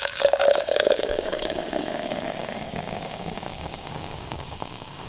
Opening soda can and pouring soda
carbonated, drink, pouring, soda